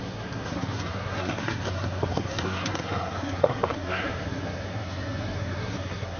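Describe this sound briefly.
Jeep Wrangler's engine running low and steady as it crawls slowly down a steep rock ledge.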